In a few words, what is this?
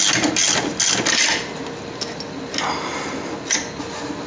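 ratchet wrench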